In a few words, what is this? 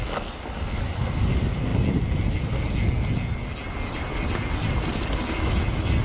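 wind noise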